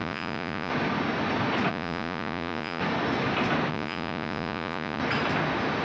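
Machinery of a 500 g yeast production line running steadily, with a short sharp clack repeating at an even pace, a little under two a second.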